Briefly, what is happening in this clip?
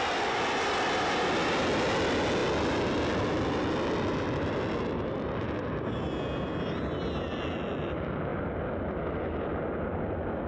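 F-35A's F135 afterburning turbofan running loud and steady as the jet takes off and climbs away.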